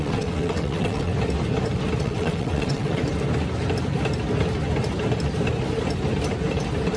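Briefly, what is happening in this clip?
Screw-making machines running. First a flat-die thread-rolling machine clatters with fast, even clicking.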